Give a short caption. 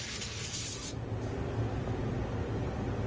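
Air-driven hiss of an electrostatic powder-coating spray gun.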